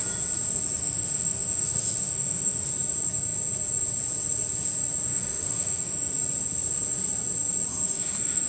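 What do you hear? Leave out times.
Insects droning in one steady high-pitched tone over a low continuous rumble of outdoor ambience.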